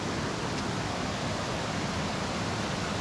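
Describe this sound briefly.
Rushing water of a waterfall heard up close: a steady, even rush with no breaks.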